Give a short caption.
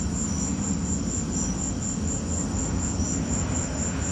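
Crickets chirping steadily: a continuous high trill with regular chirps on top.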